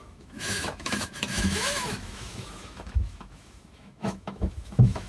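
A cabin window blind being slid open: a noisy sliding rub lasting about a second and a half, then a few sharp clicks near the end, the last the loudest.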